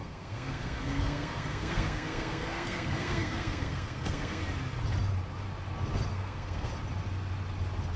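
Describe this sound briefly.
Sports car engine accelerating.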